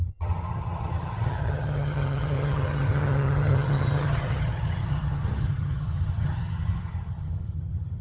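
Rans S-7 Courier light aircraft flying low past, its engine and propeller drone swelling to a peak about four seconds in as it goes by, then fading away after about seven seconds.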